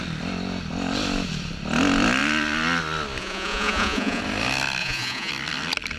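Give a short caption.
Kawasaki dirt bike engine running under the rider, revving up and falling back several times as it pulls away and accelerates along a dirt trail.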